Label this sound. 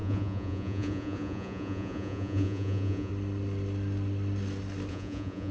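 engine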